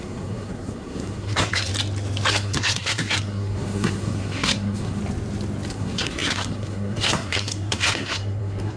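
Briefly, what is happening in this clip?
A large batch of sticky pizza dough being pulled by gloved hands from the steel bowl of a spiral dough mixer, with many irregular sharp clicks and crackles as the dough tears and pulls away.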